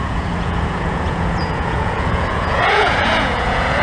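Warpquad 230 mm quadcopter's KDE2206XF motors and HQ 6045 propellers whining in flight. The whine rises and falls in pitch about three seconds in, its loudest point, over a steady low rumble.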